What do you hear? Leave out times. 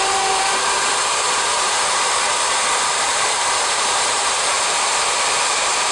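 Router spindle of a homemade CNC machine running at high speed, a steady whine and hiss as its bit cuts grooves into a wooden board.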